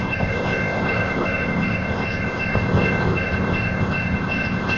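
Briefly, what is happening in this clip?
A freight train of tank cars rolling past, with wheel rumble and clatter over the rail joints, under the steady ringing of a level-crossing warning bell.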